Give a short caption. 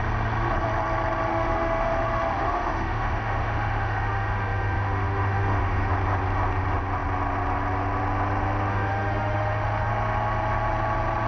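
Motorcycle engine running hard at speed on a race track.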